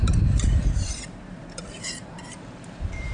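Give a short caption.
Thick milk and cornflour paste scraped from a steel saucepan into a glass bowl of whipped cream.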